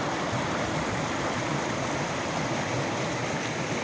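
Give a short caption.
Shallow river running over rocks in small rapids: a steady rush of white water.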